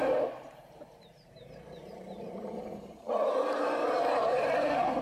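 A loud, drawn-out animal call that ends about half a second in, then another starting abruptly about three seconds in; faint high chirps can be heard in the gap between them.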